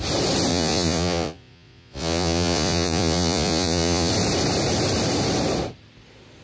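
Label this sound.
balloon burner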